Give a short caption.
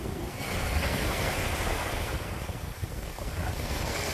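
Sea waves breaking and washing up on a sandy beach, the surf swelling and easing, with wind buffeting the microphone.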